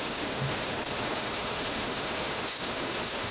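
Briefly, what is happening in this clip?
Toothbrush bristles scrubbing a solvent-wet AR-15 bolt: a faint, quick scratching of short brush strokes.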